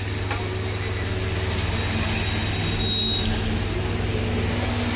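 A steady low machine hum, with two last clicks of the motorcycle's indicator flasher ticking at the start.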